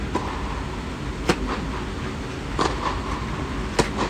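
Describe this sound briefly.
Tennis rackets striking the ball and the ball bouncing on the clay court.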